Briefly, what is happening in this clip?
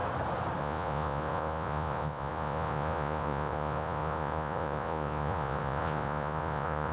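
An engine running steadily at idle, a constant low drone that does not change.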